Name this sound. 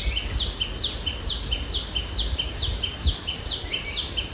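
bird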